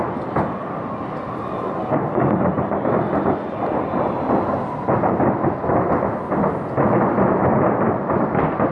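Fireworks shells bursting in quick succession, their booms overlapping into a continuous rumble that grows denser and louder about halfway through.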